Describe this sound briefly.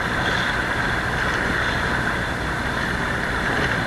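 Fast river water rushing and splashing around a kayak, with paddle strokes in the water.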